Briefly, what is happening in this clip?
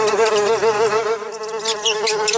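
Housefly buzzing.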